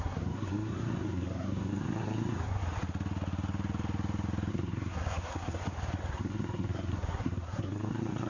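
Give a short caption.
Dirt bike engine running under load on a rocky river-bed trail, its revs rising and falling several times as the rider works the throttle.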